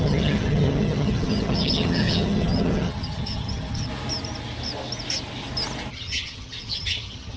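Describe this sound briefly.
Sparrows chirping in a nest box: many short, high cheeps scattered throughout, the begging calls of nestlings being fed.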